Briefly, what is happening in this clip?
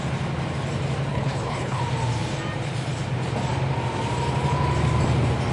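Cummins ISL9 diesel engine of a 2012 NABI 40-SFW transit bus running under way: a steady low drone, with a faint whine above it that rises and falls a few times.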